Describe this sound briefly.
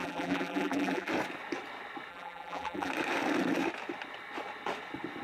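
Rustling and crackling as gloved hands handle a Louis Vuitton Papillon handbag's coated canvas and open it, in two long stretches with a quieter gap between.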